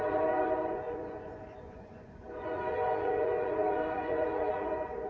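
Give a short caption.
Train horn sounding two long blasts, each a chord of several steady tones.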